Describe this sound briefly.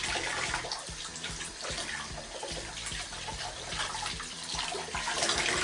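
Bathtub faucet running.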